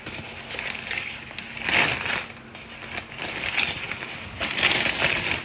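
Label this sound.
paper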